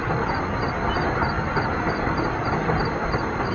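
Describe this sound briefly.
Steady low rumble and hiss of outdoor ambience, with no distinct event standing out.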